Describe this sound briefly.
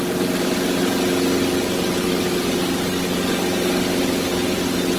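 Cessna 150L's four-cylinder Continental O-200 engine and propeller droning steadily, heard from inside the small cockpit during the climb-out just after takeoff.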